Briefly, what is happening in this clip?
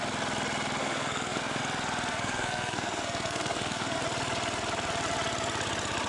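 Small single-cylinder engine of a 1960s Essick road roller running steadily while the roller is driven, at an even level throughout.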